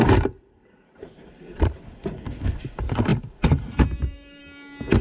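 Handling knocks and clatter of a camera and items on a wooden table beside plastic security bins: a run of sharp knocks. About three and a half seconds in, a buzzing tone sounds for about a second.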